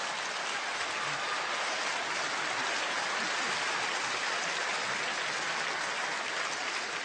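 Large audience applauding, the clapping dying down near the end.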